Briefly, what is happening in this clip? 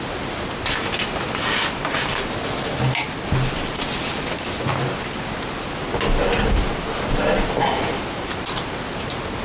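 Plastic fork and knife cutting and scraping food in a polystyrene takeaway box.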